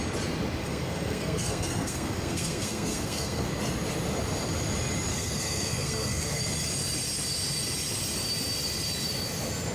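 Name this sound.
train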